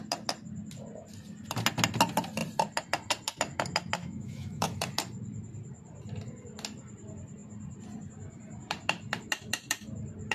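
Light metallic clicks and taps in irregular bursts as a piston squeezed in a band-type ring compressor is worked into a cylinder bore of a Toyota Corolla engine block. The taps come quickest about one and a half seconds in and again near the end.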